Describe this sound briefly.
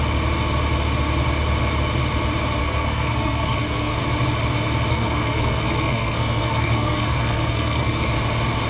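Cessna 182's piston engine and propeller running at a steady setting, a constant drone heard from inside the cockpit.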